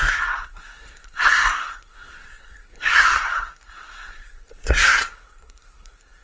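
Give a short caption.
A man breathing heavily into a close microphone, five loud breaths in quick succession.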